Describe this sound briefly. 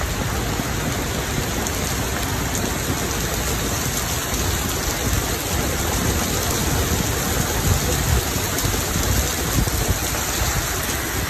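Heavy rain falling steadily onto the street and foliage.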